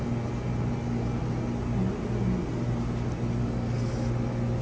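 Running machinery humming steadily at a low pitch.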